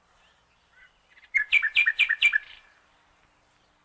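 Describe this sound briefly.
A bird chirping.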